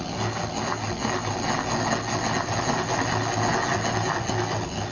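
Electric hand mixer running steadily at a constant speed, its twin metal beaters whisking thick cake batter in a glass bowl.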